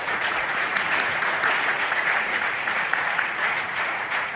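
Audience applauding steadily in a hall at the end of a talk.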